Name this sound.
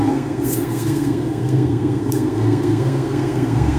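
rumble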